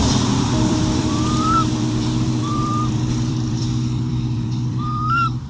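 A vehicle engine idling with a steady low hum that stops suddenly near the end. Three short rising chirps sound over it.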